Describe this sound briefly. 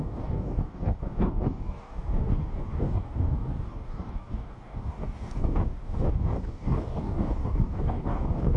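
Strong wind buffeting the microphone.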